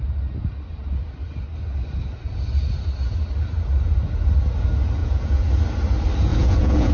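Freight train hauled by a JR Freight EH500 electric locomotive approaching: its rumble grows steadily louder.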